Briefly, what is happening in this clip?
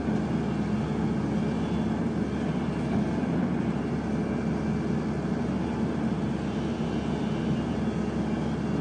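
Caterpillar 320D hydraulic excavator's diesel engine running steadily under working load, with its hydraulics working the boom and bucket.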